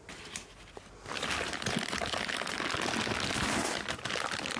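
A few light clicks, then from about a second in, dense crinkling of clear plastic bags wrapped around the turbochargers as they are handled in their box.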